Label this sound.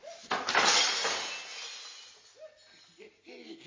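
crash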